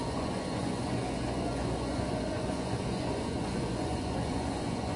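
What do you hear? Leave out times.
A treadmill running under a runner at 8 mph, with other cardio machines running around it: a steady rolling rumble.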